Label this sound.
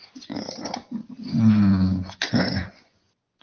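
human voice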